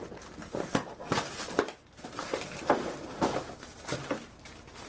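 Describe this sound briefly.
Clear plastic packaging tray of a toy drone crinkling and crackling as it is handled and lifted out of its box, with irregular clicks and rustles throughout.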